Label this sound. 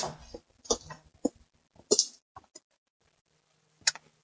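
footsteps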